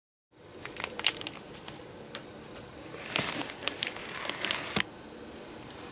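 A clear plastic bag of blue coil springs crinkling as it is handled, a scatter of small crackles and clicks that is busiest in the middle.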